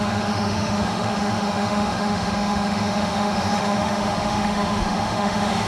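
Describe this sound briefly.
DJI Phantom 3 Standard quadcopter on carbon fibre folding propellers, hovering.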